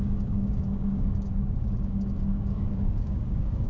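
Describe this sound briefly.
Mercedes-Benz Arocs truck's 450 hp diesel engine running under way, heard from inside the cab with road noise.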